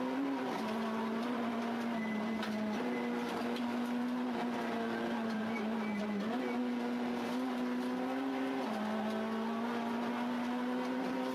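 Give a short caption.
Citroën C2 R2 Max rally car's engine, heard from inside the cabin, run hard at high revs at full stage pace.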